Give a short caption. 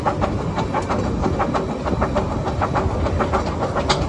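Kerr Stuart Wren 0-4-0 saddle tank steam locomotive running along the track.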